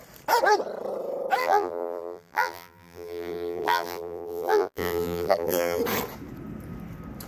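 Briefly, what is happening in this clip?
Dogs barking at each other in repeated bursts of a few barks at a time, agitated barking between two leashed dogs squaring off.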